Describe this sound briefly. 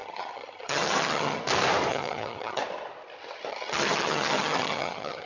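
Aerial firework shells bursting one after another, each loud bang trailing off in a long rolling echo, some coming two or three in quick succession.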